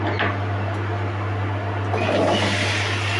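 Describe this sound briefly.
A couple of light knocks.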